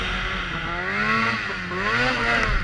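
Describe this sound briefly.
Polaris snowmobile engine revving up and down under the rider.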